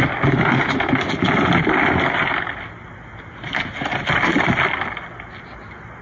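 A cardboard box holding dry kibble scraping and knocking over concrete paving as a dog noses and shoves it. There are two spells of it: one of about two seconds, and a shorter one starting about three and a half seconds in.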